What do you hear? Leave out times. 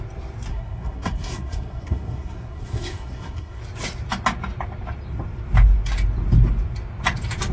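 Scattered knocks, clicks and light rattles of hands working on parts and wiring overhead, a few sharper knocks standing out, over a steady low rumble.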